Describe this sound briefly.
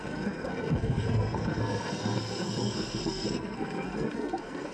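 Scuba diver breathing through a regulator underwater: hissing inhalations alternating with bursts of exhaled bubbles, a few breath cycles.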